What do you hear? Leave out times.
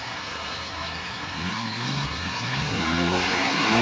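Rushing creek water.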